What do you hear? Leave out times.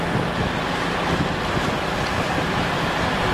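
A boat's engine running steadily, a constant low drone, under loud rushing water and wind noise on the microphone as the boat moves through choppy sea.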